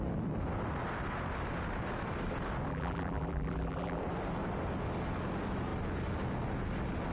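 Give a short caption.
Heavy wind buffeting the microphone of an open-cockpit light aircraft in flight, over the steady running of its engine.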